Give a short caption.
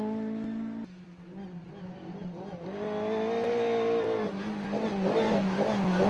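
Skoda Felicia 1600 Kit Car rally car's engine running at high revs, its note climbing under acceleration and dropping between gears as the car is driven hard past, with some tyre squeal. The sound changes abruptly several times where one pass is cut to the next.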